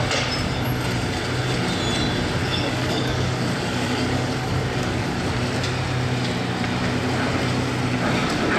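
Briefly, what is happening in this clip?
Hitachi 670 LCH large hydraulic excavator's diesel engine running steadily under load, with scattered knocks and crunches of demolition work.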